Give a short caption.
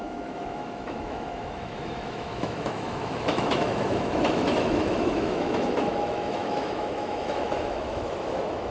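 Level-crossing alarm ringing with its slow-tempo clang.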